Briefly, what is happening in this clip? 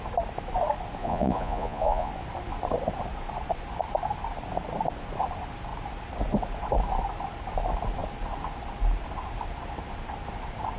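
Underwater ambience heard through a submerged camera: scattered irregular clicks and knocks.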